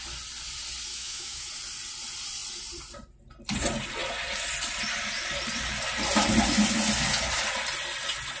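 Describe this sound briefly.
Commercial toilet's manual flushometer valve flushing.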